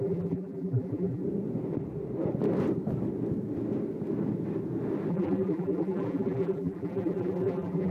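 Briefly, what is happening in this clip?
Passenger train running at speed, heard inside the carriage: a steady low rumble of wheels on rails.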